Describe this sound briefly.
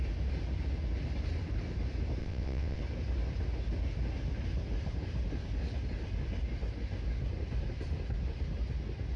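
A freight train of open coal wagons rolling past, a steady, unbroken rumble of steel wheels on rail.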